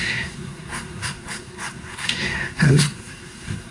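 Pastel pencil scratching in short strokes on textured pastel paper as a light colour is worked into a drawn cat ear. A brief louder sound comes about three seconds in.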